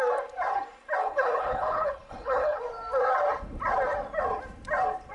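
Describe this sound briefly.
A pack of hunting hounds baying and barking without a break, many voices overlapping, at a mountain lion they have treed: the steady bay that tells the houndsmen the lion is up a tree.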